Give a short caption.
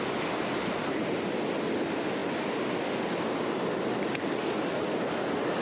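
Ocean surf breaking and washing up the beach in a steady rush of white water, with wind on the microphone.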